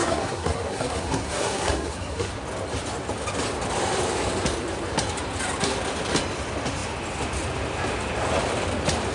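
Loaded container flat wagons of a freight train rolling past: a steady low rumble of wheels on rail, with sharp clicks and clacks at irregular intervals as the wheels pass over the track.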